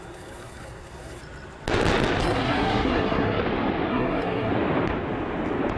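A salvo of live-fire rounds exploding on a target range: several sharp blasts in quick succession about one and a half seconds in, then a long rolling rumble that slowly dies away, with a few lone cracks near the end.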